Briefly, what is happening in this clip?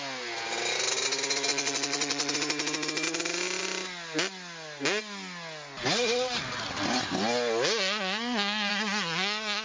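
Youth two-stroke motocross bike's engine running at a steady note.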